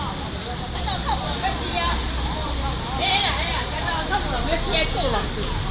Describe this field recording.
Walking in the streets of the town, Traffic sound, Vendors